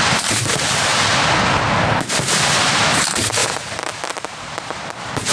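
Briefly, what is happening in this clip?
Aerial firework shells bursting overhead in a dense, continuous barrage.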